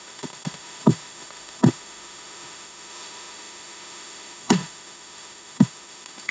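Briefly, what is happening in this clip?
Computer mouse clicks.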